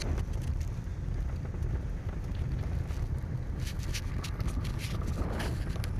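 Velomobile rolling along an unpaved trail: a steady low rumble from the tyres and shell, with wind buffeting the microphone and scattered sharp clicks and knocks.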